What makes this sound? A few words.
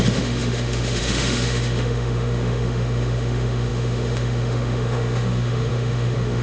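sewing machine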